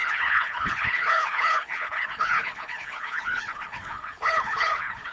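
A flock of snow geese calling overhead: many high, overlapping barking honks. Wind thumps on the microphone about a second in.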